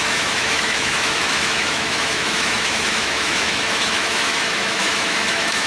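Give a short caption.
Horizontal hydraulic baler running: steady mechanical noise from the machine and its hydraulic power unit.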